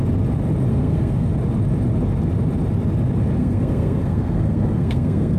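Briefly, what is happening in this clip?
Airbus A320 cabin noise: the jet engines and rushing air make a steady, loud low rumble that does not change.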